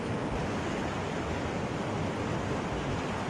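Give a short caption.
Rushing whitewater of a river rapid: a steady, even rush of water with no pauses.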